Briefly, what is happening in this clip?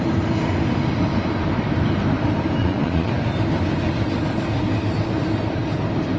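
BNSF double-stack intermodal train passing close by.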